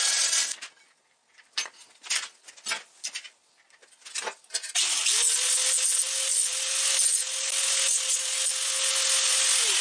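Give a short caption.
Angle grinder grinding into the corroded steel wall of an air compressor tank, working back the rusted, thin metal. It runs in loud bursts.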